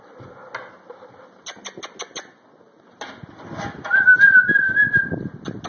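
A single high whistle, held for just over a second and rising slightly, over the scuffling of Great Dane puppies moving about in wood shavings. Two quick runs of sharp clicks come about one and a half seconds in and again near the end.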